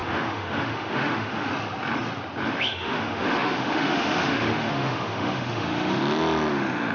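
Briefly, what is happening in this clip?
Motorcycle engine running hard under acceleration.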